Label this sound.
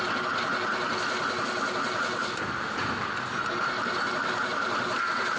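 fence machine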